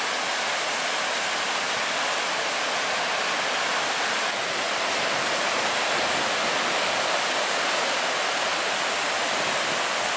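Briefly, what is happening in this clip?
Breaking ocean surf: a steady, even wash of waves with no single crash standing out.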